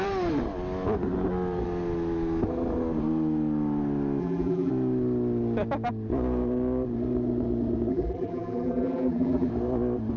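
Sport motorcycle engine under way: a quick rev up and back down just after the start, then running steadily while its pitch slowly sinks, with a brief break about five and a half seconds in.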